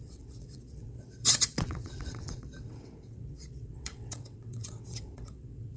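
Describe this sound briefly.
Small metallic clicks and taps from a hex driver and the RC car's motor and pinion being handled while the pinion grub screw is set on the brushless motor shaft.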